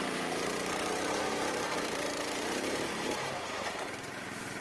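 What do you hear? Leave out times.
Small petrol engine running steadily, driving a portable rope winch that hauls a shot elk out of the undergrowth.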